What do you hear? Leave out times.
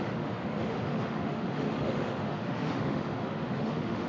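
Container freight train's wagons rolling steadily past, a continuous noise of steel wheels on rail.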